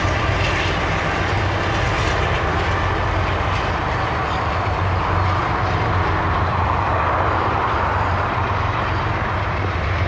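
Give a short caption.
Canadian Pacific diesel-electric locomotives running as they haul a grain train past, giving way to the steady rolling of covered hopper cars on the rails.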